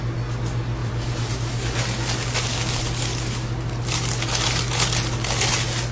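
Crinkling and rustling of crinkly wrapping material being handled, in irregular bursts that thicken about one and a half seconds in, over a steady low hum.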